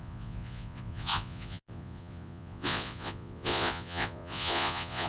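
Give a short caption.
Clear purple slime with strawberry charms being squeezed by hand, giving scattered wet clicks and pops.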